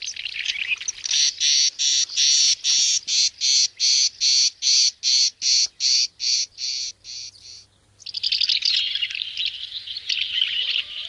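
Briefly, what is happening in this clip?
House martins chirping.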